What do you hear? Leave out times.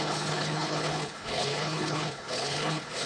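Pickup truck engine held at high revs at a steady pitch while its tires spin in deep mud.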